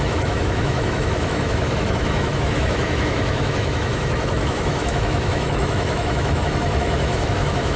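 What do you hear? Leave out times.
Richpeace CNC heating-wire sewing machine running, its head stitching a heating wire down in a zigzag: steady machine noise with a strong low hum.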